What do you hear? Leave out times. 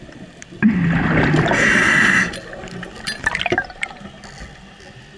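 Underwater scuba breathing.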